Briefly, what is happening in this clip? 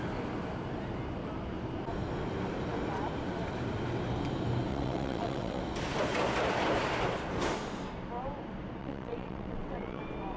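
Roller coaster station ambience with voices in the background.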